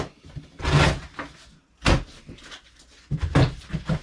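A cardboard shipping box being handled and opened: a few rustling scrapes and sharper knocks, the loudest knock about three and a half seconds in.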